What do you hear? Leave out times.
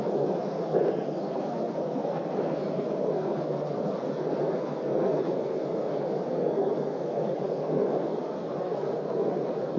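Steady rushing wind noise buffeting the microphone, wavering slightly in level.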